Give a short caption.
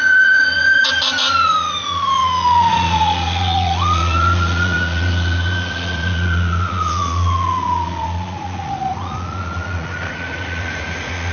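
Fire truck siren wailing.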